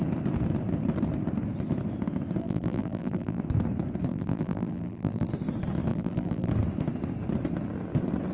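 Aerial fireworks in a continuous loud barrage: dense crackling and rapid bangs of bursting shells, with a few faint falling whistles.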